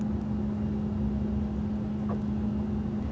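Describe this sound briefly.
Steady mechanical hum of griddle-stall kitchen equipment, a constant low tone over a rumble.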